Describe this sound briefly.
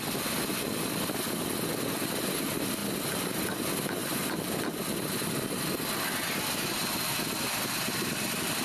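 Steady whir of a fan throughout.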